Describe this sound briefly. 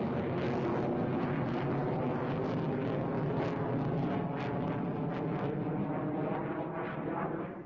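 Mitsubishi F-15J fighter's twin F100 turbofan engines running at high power during a display manoeuvre.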